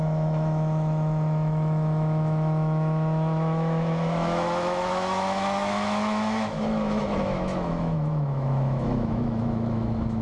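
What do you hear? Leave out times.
Subaru STI race car's turbocharged flat-four engine under hard acceleration, heard from inside the cabin.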